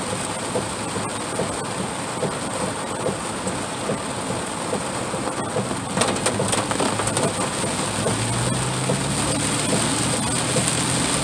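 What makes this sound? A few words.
rain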